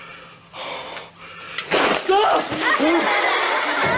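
Children's voices shouting and squealing excitedly, starting suddenly about halfway in after a quieter first half.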